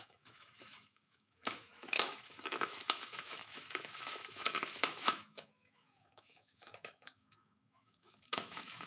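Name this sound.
bubble wrap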